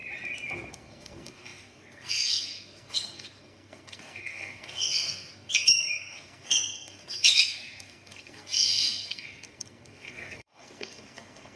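A 17-day-old lovebird chick calling: about eight short, high chirping calls in quick succession, most of them between about two and ten seconds in.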